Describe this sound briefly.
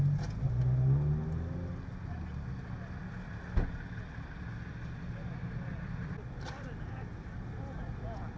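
Vehicle engines running with a steady low rumble.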